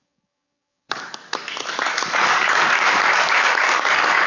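After about a second of dead silence, legislators break into applause. It builds over the next second or so into steady clapping from many hands.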